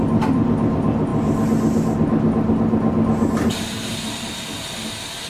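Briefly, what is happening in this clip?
Hankai Tramway tram running with a steady motor hum and rail noise.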